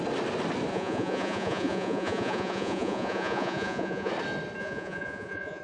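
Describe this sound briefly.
The last covered hopper cars of a long freight train rolling past, wheels clacking over the rail joints.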